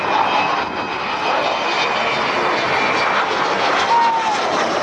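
Avro Vulcan bomber's four Rolls-Royce Olympus turbojets running loud and steady as the aircraft passes overhead.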